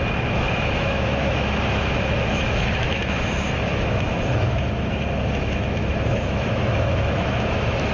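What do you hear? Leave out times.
Tractor engine running steadily while roadside mowing, a constant loud drone.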